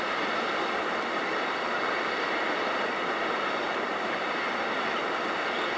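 Container freight wagons rolling past on the track: a steady, even rolling noise with no breaks or changes.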